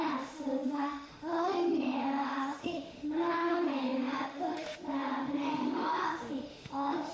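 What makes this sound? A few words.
children singing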